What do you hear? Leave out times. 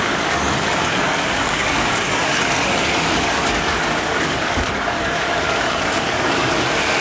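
Model trains running on a layout: a steady rolling rumble and clatter of wheels on track, with a couple of sharp clicks.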